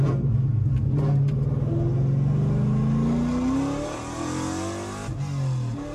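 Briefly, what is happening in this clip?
Straight-piped 1998 C5 Corvette V8 (long-tube headers, catless X-pipe, no mufflers) pulling hard at full throttle.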